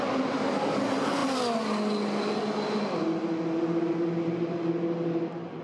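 McLaren 570S's twin-turbo V8 at speed, passing close by at full pace. Its engine note falls in pitch as it goes past, steps down again about a second later, then fades as the car pulls away.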